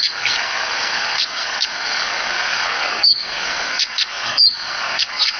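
Male stonechat calling: three short, high whistled notes that slide down in pitch, spaced a few seconds apart. Sharp clicking notes come between them, like the species' hard "tak" calls, over a steady hiss.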